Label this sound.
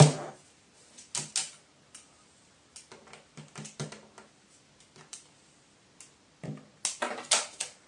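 crow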